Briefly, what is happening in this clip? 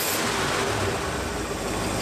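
Ford 360 V8 in a 1968 F-250 idling during ignition-timing and carburettor tuning, running rough but smoothing out after the timing was set.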